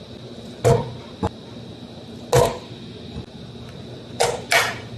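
Banana pieces dropped into a blender jar, each landing with a sharp knock: about five knocks, the last two close together near the end.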